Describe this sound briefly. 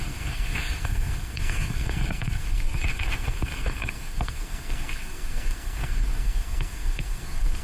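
Wind buffeting the microphone with water lapping, under scattered light clicks and patches of whirring from a Daiwa Laguna LT 2500 spinning reel as a jig is wound in.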